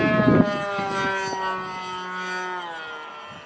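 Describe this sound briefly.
Two-stroke Tower Hobbies .75 glow engine of a Great Planes Stick 60 RC plane in flight overhead.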